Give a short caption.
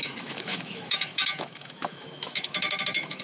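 An old toothbrush scrubbing the wet engine and exhaust of a scooter, with squirts from a trigger spray bottle of soapy water, in irregular scratchy bursts.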